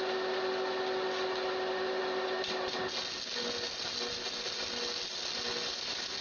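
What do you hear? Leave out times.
Occasional sharp metal clanks as steel tube pieces and C-clamps are handled on a steel welding table, over a steady machine hum.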